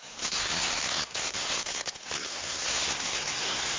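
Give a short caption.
Sandpaper rubbed back and forth over a wooden saw handle to strip old lacquer.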